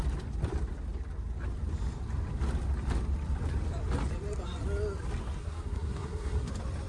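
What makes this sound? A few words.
car engine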